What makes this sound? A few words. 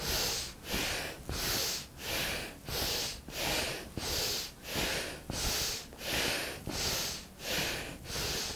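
breathing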